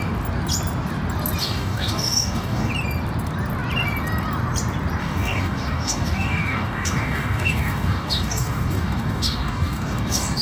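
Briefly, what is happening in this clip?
Small birds chirping, many short high calls scattered throughout, over a steady low background noise.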